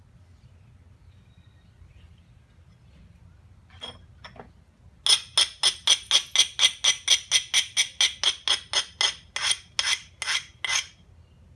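Two single taps, then a fast, even run of about two dozen bright, ringing strokes on a flint biface, about four or five a second, from quick repeated edge work on the stone.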